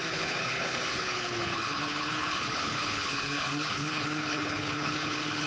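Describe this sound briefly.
Snowmobile engine running under way.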